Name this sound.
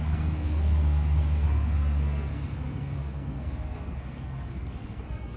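vehicle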